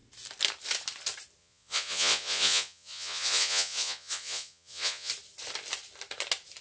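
Sheets of stiff, coffee-aged paper in a folded booklet rustling and crackling as they are handled and leafed through, in a quick irregular series of crisp rustles.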